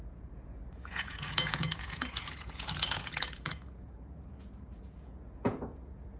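Round ice balls tipped into a cut-glass bowl of milky fruit punch, clinking against each other and the glass in a rapid clatter of about two and a half seconds. A single knock follows about two seconds later.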